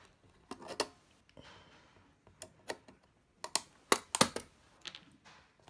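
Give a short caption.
Needle-nose pliers clicking and scraping against a metal binder-ring mechanism as it is pried out of a planner binder.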